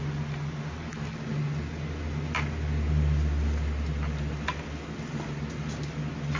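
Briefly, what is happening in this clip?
A handful of scattered light clicks and taps as a kitten bats a plastic cat toy, knocking its ball-on-a-wire and plastic dome. A steady low hum runs underneath.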